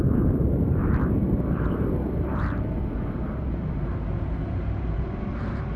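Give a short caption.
Rushing airflow rumble from a freefalling jumper's body-mounted camera.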